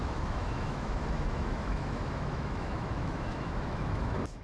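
Steady downtown street traffic noise: cars and trucks passing, with no clear single vehicle standing out. It drops off suddenly near the end to a quieter hiss.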